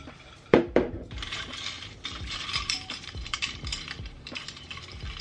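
Two sharp knocks about half a second in, then ice cubes rattling and clinking against a glass as a straw stirs iced coffee.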